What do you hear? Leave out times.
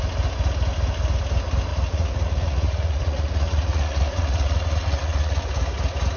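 Buell XB9S Lightning's air-cooled V-twin started: after a few clicks.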